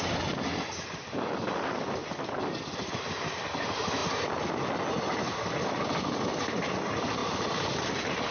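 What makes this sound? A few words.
passenger train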